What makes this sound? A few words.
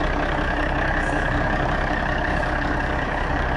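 tractor engine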